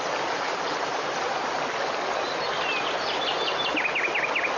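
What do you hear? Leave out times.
Shallow rocky stream flowing steadily over stones. Birds chirp a few times above it.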